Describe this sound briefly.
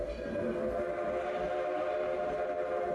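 Steam locomotive whistle blown for a road crossing.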